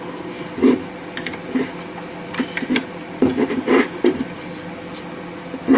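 Light plastic clicks and handling noise from a transforming robot figure's parts being turned and pushed into place, scattered and irregular, with one sharper click about three seconds in.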